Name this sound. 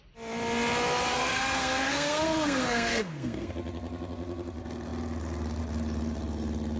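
motorcycle engine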